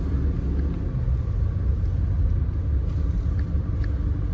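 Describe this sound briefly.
Engine and road rumble heard from inside the cab of a vehicle driving slowly, steady throughout.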